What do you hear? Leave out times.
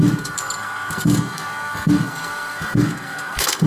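A motor-driven wooden kinetic machine whirring steadily, with a faint whine.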